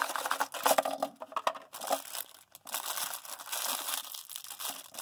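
A small cardboard toy box being opened, then the thin clear plastic bag around a die-cast toy car crinkling and rustling as fingers handle it.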